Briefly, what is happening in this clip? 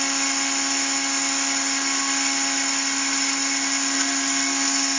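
Dremel-type rotary tool running with a steady whine, belt-driving a tool-post grinder spindle with a diamond burr set to grind the lathe's chuck jaws.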